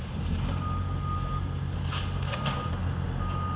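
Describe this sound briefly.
Heavy diesel demolition machinery, a Caterpillar excavator among it, runs with a steady low rumble.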